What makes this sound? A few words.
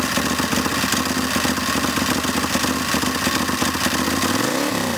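lawnmower engine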